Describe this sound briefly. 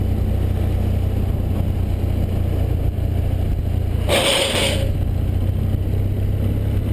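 Motorcycle engine running steadily at cruising speed with wind noise, heard from a camera mounted on the bike.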